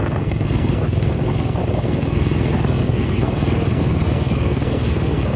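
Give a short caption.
Motorcycle running steadily while riding along a rough dirt road, heard from on the bike, a low steady engine hum mixed with road and wind noise.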